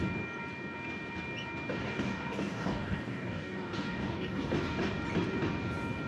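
Freight train cars rolling past: a steady rumble and rattle of steel wheels on rail, with irregular clicks over the rail joints and a thin, steady high-pitched ringing tone over it.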